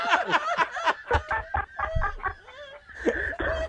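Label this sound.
laughter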